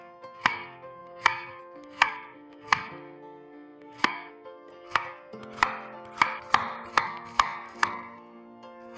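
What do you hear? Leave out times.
Chef's knife slicing a halved bitter melon into thin crescents on a wooden cutting board.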